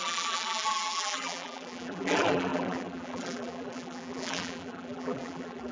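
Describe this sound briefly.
Handheld power grinder working the edge of a sheet-steel body panel lip in short passes: a brief grind.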